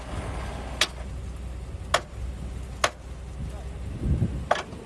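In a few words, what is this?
diesel engine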